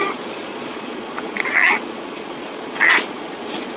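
British shorthair cat giving a series of short meows, one every second or two, as if talking back.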